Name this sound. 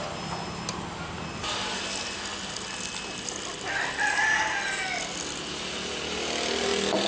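blender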